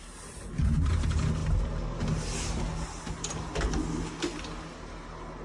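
A door being pushed shut with a low rumble, then a few sharp latch and doorknob clicks as a closet door is opened.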